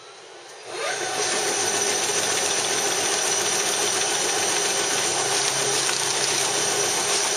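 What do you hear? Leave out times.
Paper sorting machine starting up.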